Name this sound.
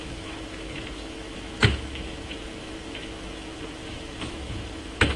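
computer clicks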